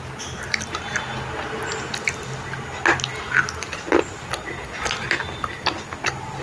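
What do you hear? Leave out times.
A person biting and chewing pieces of baked edible clay (Punjab mitti), with sharp, irregular crunches and quieter chewing between them.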